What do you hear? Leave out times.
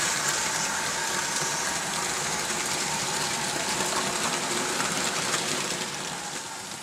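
Märklin H0 model trains running on metal M-track: wheels rattling over the rails and locomotive motors whirring.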